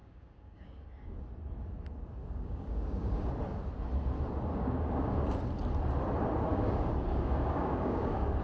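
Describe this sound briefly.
Market-Frankford Line elevated train passing overhead on its steel structure.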